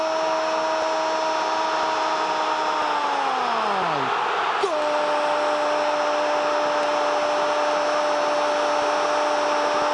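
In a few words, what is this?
commentator voice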